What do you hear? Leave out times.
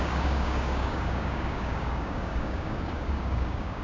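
City street traffic.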